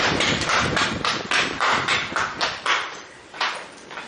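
Quick footsteps on a hard floor, about three a second, that slow and fade after about three seconds, leaving a few lighter taps.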